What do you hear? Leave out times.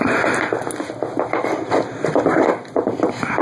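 A dog working a wooden treat-puzzle board with its nose and paws: irregular wooden clicks and knocks as sliders and cork-topped pegs are nudged and shifted, with some rustling between them.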